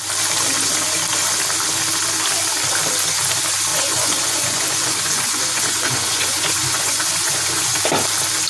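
Onion fritters deep-frying in hot coconut oil: a steady sizzle of bubbling oil. Near the end there is one sharp tap and a smaller one just after, and the sizzle cuts off suddenly.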